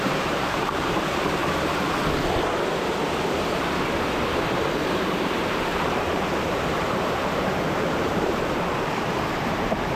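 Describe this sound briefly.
Mountain stream water rushing over rocks, a steady loud hiss.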